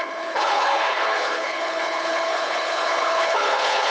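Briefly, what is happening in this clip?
The lead locomotive's air horn of an approaching loaded coal train, sounding a chord of several notes in a series of long blasts.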